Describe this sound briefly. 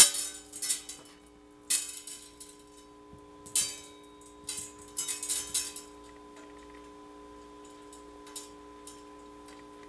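A string of bead necklace clattering and rattling in short bursts, about a dozen times, as a cat bats at it. A steady hum runs underneath.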